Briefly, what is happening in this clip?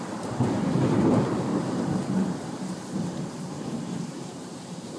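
Thunder from a violent storm rolls in two long low swells.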